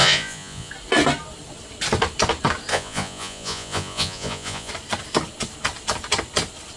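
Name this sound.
wooden spoon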